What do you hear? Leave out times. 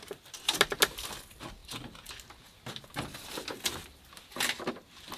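Irregular light clicks and knocks of split bamboo sticks being handled and set at a log fire.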